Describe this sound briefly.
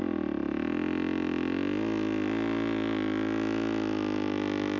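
A motorcycle engine running under way.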